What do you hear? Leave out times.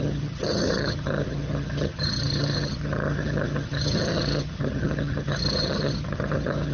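Domestic cat purring in its sleep.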